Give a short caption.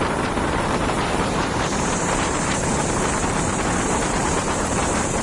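Steady rush of wind on the phone's microphone at an open window of a moving bus, mixed with the bus's road noise.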